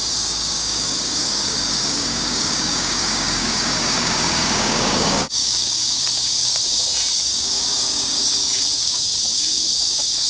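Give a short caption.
Insects droning in a steady, high, even buzz.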